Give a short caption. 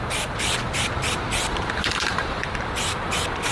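Aerosol spray-paint can hissing in many short bursts, switching on and off, with a low rumble underneath.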